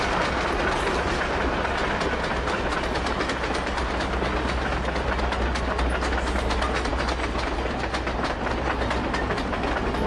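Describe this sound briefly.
A steam-hauled passenger train rolling past: wheels clicking steadily over rail joints.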